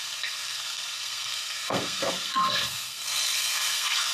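Shredded young papaya sizzling in a hot oiled wok. About halfway through, a metal spatula starts scraping and tossing it around the wok, and near the end it strikes the wok once with a sharp clank.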